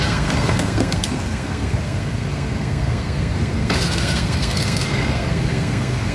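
Motor scooter engines running with a steady low rumble on a wet street, with a few light clicks early and a brief hiss about three and a half seconds in.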